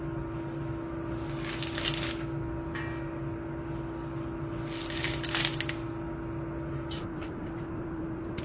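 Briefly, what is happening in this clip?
Fresh spinach being picked over by hand, with a few sharp snaps and rustles of stems and leaves, over a steady hum in the background.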